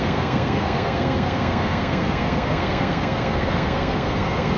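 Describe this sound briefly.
Cat D7 crawler bulldozer working: its diesel engine runs under load while the steel tracks clatter steadily.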